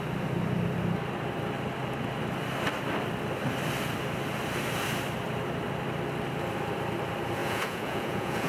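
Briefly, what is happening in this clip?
Sea water rushing and splashing along the hull of a ship under way, with wind buffeting the microphone and a steady machinery hum underneath.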